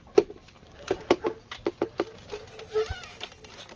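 Irregular light clicks and knocks of a spring-roller slide-out window awning being unhooked and retracted by its pull strap, with a brief higher-pitched sound about three seconds in.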